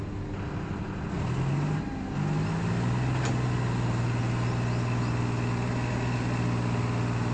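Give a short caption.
John Deere 5310 tractor's three-cylinder diesel engine running.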